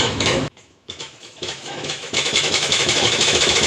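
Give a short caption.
Black straight-stitch sewing machine running steadily while stitching a seam in cloth.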